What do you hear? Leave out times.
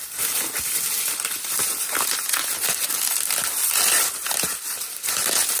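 Bubble wrap crinkling and crackling as hands unwrap a small boxed knife, with several louder rips of blue tape being pulled off.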